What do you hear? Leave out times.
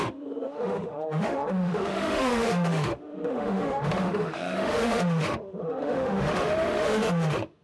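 Male lion roaring.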